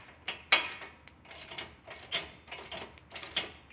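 Irregular light metallic clicks and ticks from hand tools being worked on a Kawasaki FR691V mower engine, about three or four a second.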